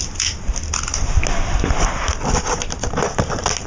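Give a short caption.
Cardboard shipping box and its packaging being handled and opened.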